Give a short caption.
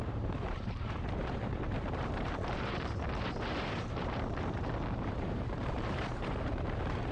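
Heavy wind rush and road noise on a motorcycle-mounted camera at speed.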